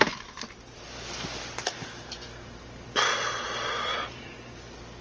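Bedding and pillow rustling with a few soft knocks as a person shifts and turns over on a bed, then a louder swish lasting about a second a little past halfway.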